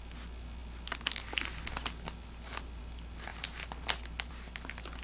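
Plastic cotton candy bag crinkling in short irregular crackles as pieces of cotton candy are pulled out of it, loudest about a second in.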